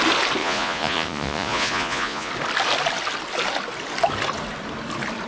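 Shallow seawater lapping and trickling among rocks, with many small splashes and drips. A single short, sharp click stands out about three and a half seconds in.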